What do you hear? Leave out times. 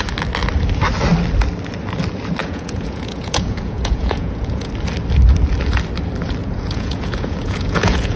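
Plastic mailer bag crinkling and tearing as it is cut open with a small metal blade, with scattered sharp crackles and clicks.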